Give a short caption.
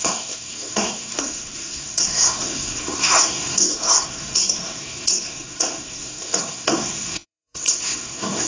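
Sliced onions and curry leaves sizzling in oil in a wide metal wok, with a metal spatula scraping and tapping against the pan as they are stirred.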